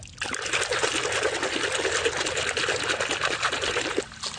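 Water sloshing and splashing as a hand swishes and scrubs a plastic toy in a basin of muddy water, stopping about four seconds in.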